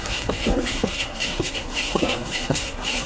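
Kitchen knife being sharpened on a whetstone: the steel blade is stroked back and forth across the stone in quick, even scraping strokes, about three or four a second.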